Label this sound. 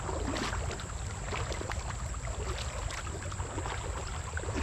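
wading footsteps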